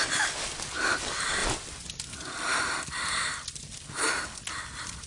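A woman breathing hard in a series of separate breaths, about one a second, with a single dull thump a little after a second in.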